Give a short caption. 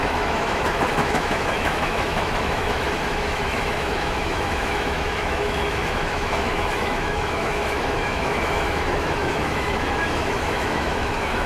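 Empty steel coal hopper cars of a freight train rolling past, their wheels running steadily on the rails, with faint high ringing tones over the rolling noise.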